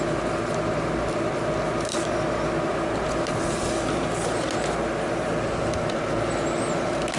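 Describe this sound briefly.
Scattered small, sharp clicks and taps of fingers handling a laptop LCD panel and seating its display cable connector, over a steady background hum.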